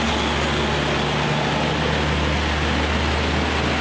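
Heavy diesel trailer truck passing close at steady speed, its engine a low drone, with tyres hissing on the wet road.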